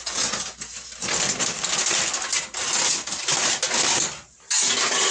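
Aluminium foil crinkling loudly as the cover is peeled off a baking pan and lifted away, with a brief pause about four and a half seconds in.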